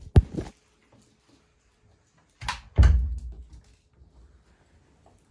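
Bumps and thumps of something being handled: a few quick knocks and a low thud about half a second to half a second in, then another knock and a heavier low thud about two and a half seconds in.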